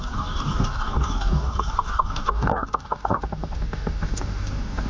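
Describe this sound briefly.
Underwater sound recorded by a submerged GoPro in its housing.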